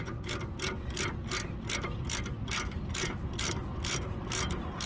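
Hand ratchet wrench clicking steadily, about five clicks a second, as a brake caliper bracket bolt is run in.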